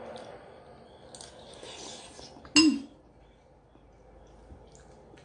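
A metal spoon clinking sharply once against a soup bowl about two and a half seconds in, with a brief ring.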